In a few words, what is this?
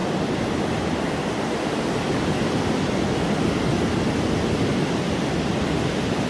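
ocean waves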